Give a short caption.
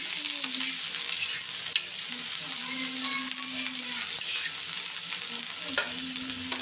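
Cut green bean pods sizzling on a flat black griddle (tava) while a spatula stirs and scrapes them, with scattered clicks of the spatula on the pan.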